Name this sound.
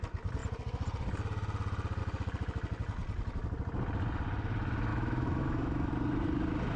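motorcycle engine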